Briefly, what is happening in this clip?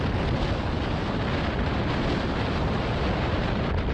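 Steady, loud wind rushing over the microphone while riding at speed, with no pitch or rhythm to it.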